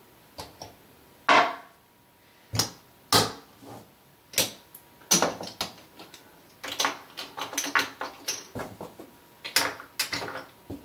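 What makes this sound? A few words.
casino chips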